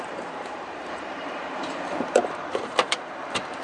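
A few sharp plastic clicks and rattles from the brake light bulb socket and its wiring plug being worked loose and pulled out of the tail light housing, over a steady background hiss.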